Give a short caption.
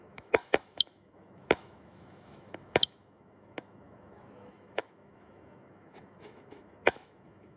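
About fifteen sharp clicks and knocks at irregular intervals over a faint hiss: a phone being handled and set in place for recording.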